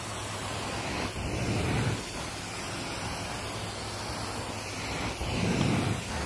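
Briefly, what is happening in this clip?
Carpet-cleaning extraction wand working carpet.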